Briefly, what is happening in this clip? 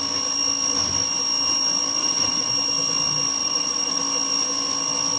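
Ryobi electric pressure washer running steadily, its motor and pump giving a constant high-pitched whine over the hiss of the water jet striking concrete.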